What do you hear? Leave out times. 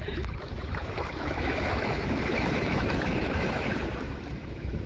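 Shallow surf washing in and out around a swimmer at the water's edge, with water rushing and splashing right at the microphone.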